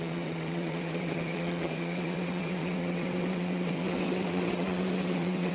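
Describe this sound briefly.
Motorcycle engine running at a steady cruising pitch under wind rush and tyre hiss on a wet road.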